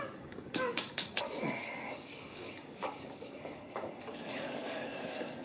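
A baby squealing and babbling in short high calls that bend up and down. Three sharp clacks come about a second in, followed by a quieter stretch.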